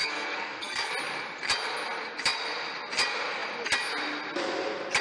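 Repeated sharp metallic clangs of a hand-held driver slamming the input shaft bearing and snap ring into an Eaton Fuller 10-speed transmission housing. Seven strikes, roughly one every three-quarters of a second, each ringing briefly.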